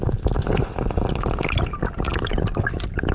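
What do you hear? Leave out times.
Underwater water noise with bubbling and a dense crackle of short clicks.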